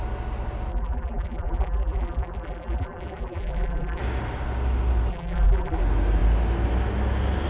neoscenes: painting the street at night